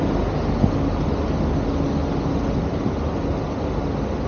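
Lake passenger ship under way: a steady engine drone with a constant low hum under a rushing noise of water and wind.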